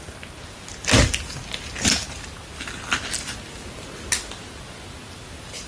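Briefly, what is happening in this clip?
A few faint taps and clicks from handling a clear plastic bag of liquid slime.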